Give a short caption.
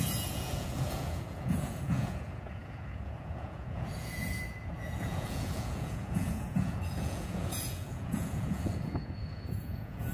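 Freight train of enclosed autorack cars rolling past: a steady low rumble of steel wheels on rail, with short high wheel squeals now and then.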